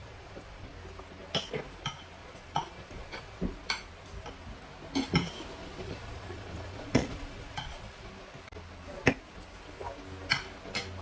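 Metal spoons and forks clinking and scraping on plates while eating: scattered, irregular light clinks, about one to two a second.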